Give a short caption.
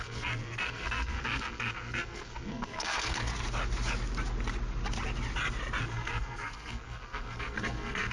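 A pit bull panting hard and fast from exertion, with several louder surges of breath.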